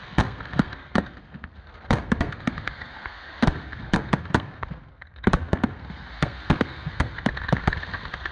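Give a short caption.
Aerial fireworks display: a rapid, nearly continuous barrage of shell bursts and bangs over steady crackling.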